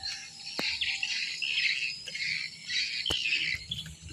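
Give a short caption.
Wild birds chirping and calling.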